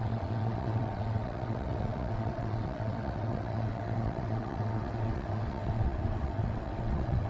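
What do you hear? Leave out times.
Scania R truck's diesel engine running to drive the loader crane's hydraulics while the boom moves.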